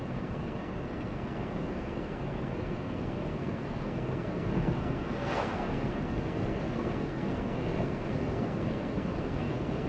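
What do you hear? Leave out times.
Car driving on an open road, heard from inside the cabin: steady tyre and road noise with the engine's hum.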